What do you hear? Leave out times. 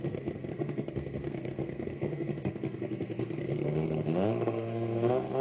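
Loud 1000+ hp turbocharged Lancia Delta drag car engine idling steadily.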